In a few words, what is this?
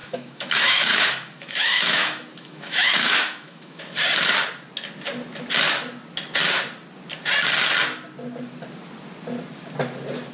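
impact driver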